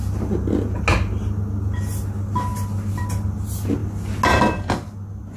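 A nonstick frying pan being handled and set back down on a glass induction hob: a knock about half a second in, then a loud metal clatter with a brief ring about four seconds in. A few short beeps sound between them.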